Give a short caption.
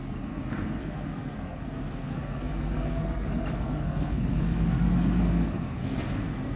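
Automated side-loader garbage truck's diesel-style engine running as the truck drives slowly toward the microphone, growing steadily louder.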